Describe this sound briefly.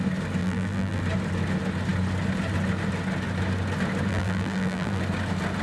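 Kubota DC-70 Plus rice combine harvester's diesel engine running steadily as it cuts and threshes rice, a constant low drone.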